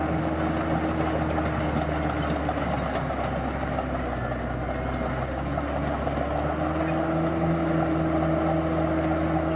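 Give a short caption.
Heavy diesel engine running steadily under work.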